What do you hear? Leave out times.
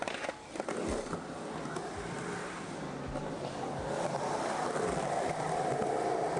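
Skateboard wheels rolling over concrete, a steady rumbling roll.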